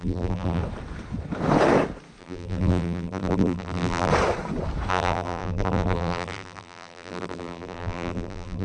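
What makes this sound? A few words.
skis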